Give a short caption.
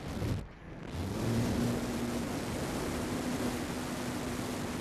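Wind rushing over an onboard camera on a 64-inch Extreme Flight MXS RC aerobatic plane, with the steady whine of its electric motor and propeller.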